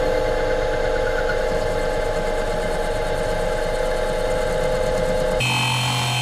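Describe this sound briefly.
Milling machine switched on and running steadily, spindle motor turning for a cut on a workpiece held in a rotary table.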